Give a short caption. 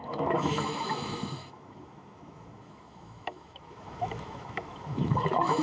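Scuba regulator breathing underwater, recorded close to the diver.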